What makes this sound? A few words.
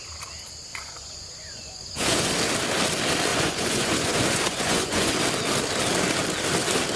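engine, insects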